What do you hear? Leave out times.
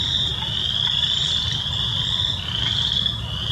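A dense chorus of spring peepers: many high peeps overlapping into a continuous ringing, over a low rumble.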